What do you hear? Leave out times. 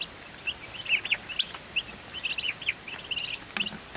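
Young turkey poults peeping: a steady stream of short, high chirps from several chicks.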